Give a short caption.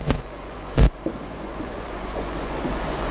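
Marker pen writing on a whiteboard.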